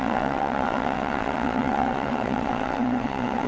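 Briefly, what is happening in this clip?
Tsukuba Express electric train running at speed on elevated track, heard from inside the cab.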